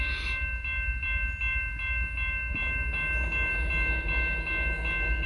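Railroad grade-crossing bell ringing rapidly, about three strokes a second, with its ring held between strokes. Under it runs a steady low rumble from the approaching Union Pacific diesel locomotives.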